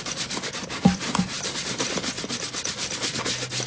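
A brush scrubbing saddle-soap lather into a leather motorcycle boot in quick, even back-and-forth strokes, with a brief light knock about a second in.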